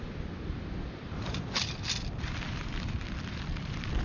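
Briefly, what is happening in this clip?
Gale-force wind buffeting the microphone, a steady low rumble.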